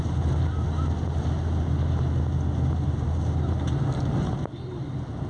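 Steady low rumble of a moving long-distance coach, engine and road noise heard inside the passenger cabin, easing a little about four seconds in. A single sharp click near the end is the loudest sound.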